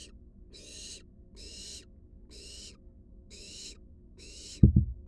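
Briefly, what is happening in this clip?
Young barn owl's food-begging calls.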